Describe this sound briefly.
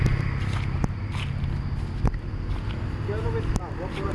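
Road traffic: a motor vehicle passing on the main road.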